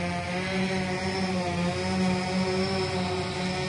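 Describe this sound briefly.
Yuneec Typhoon H hexacopter hovering close by, its six rotors buzzing steadily.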